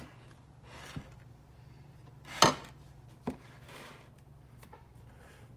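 Mixing bowls and a spatula handled on a kitchen countertop: a few scattered knocks and clatters, the loudest about two and a half seconds in and another about a second later.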